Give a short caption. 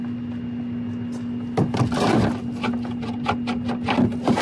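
Steel plumbing-pipe legs being pulled from a plywood sleeping platform and set down.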